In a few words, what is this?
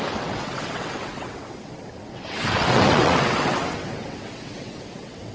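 sea waves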